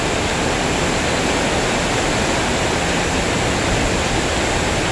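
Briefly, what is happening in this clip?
Steady rain falling, an even hiss.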